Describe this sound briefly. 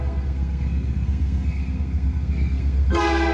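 Canadian Pacific freight locomotive's air horn sounding the grade-crossing signal as the train approaches.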